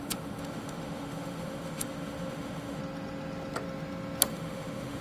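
A few scattered, faint metallic clicks as a steel eye bolt and shoulder bolt are handled and turned by hand on a linkage arm. The sharpest click comes about four seconds in. A steady low hum runs underneath.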